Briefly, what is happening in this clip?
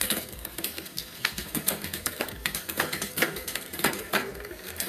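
Bicycle drivetrain turned by hand.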